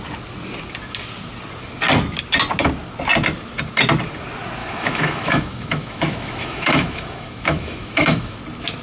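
Irregular clicks and knocks of metal 3D printer parts (aluminium frame, motor bracket and lead screw) being handled and fitted together by hand, starting about two seconds in, with two sharper knocks among them.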